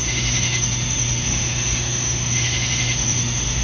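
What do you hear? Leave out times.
Night insects calling: a steady high-pitched trill.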